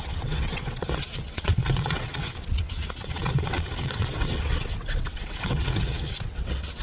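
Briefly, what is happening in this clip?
Hands pressing and crushing a pile of crumbly powder with small lumps in it: dense crunching and crackling, with repeated dull thumps as the hand comes down on the pile.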